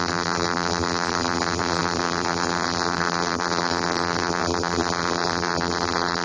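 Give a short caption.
Heavy downpour in strong wind: a steady, even hiss of rain that swells and eases a few times.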